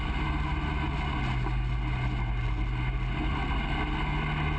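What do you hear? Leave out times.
ATV engine running while riding a trail.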